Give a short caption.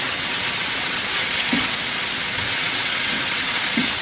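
Vegetables (onion, grated carrot, tomato and bell pepper) sizzling in a nonstick frying pan.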